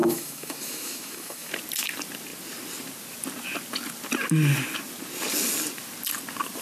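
Close-miked chewing of a mouthful of burger, with a few sharp crunches and mouth clicks at intervals of a second or more.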